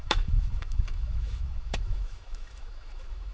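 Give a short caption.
Long-handled hoe chopping into dry, clumpy soil.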